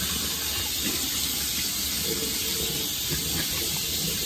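Tap water running steadily into a bathroom sink while a face is washed.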